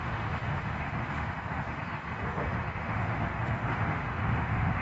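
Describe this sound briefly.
Steady low outdoor background rumble.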